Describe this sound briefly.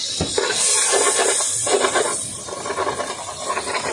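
Crabs cooking in coconut milk in a steel pot over a wood fire: a steady hiss of simmering liquid, with clusters of small clicks and knocks as the pot's contents are handled.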